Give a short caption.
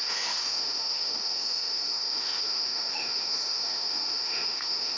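A steady, high-pitched drone from a chorus of insects.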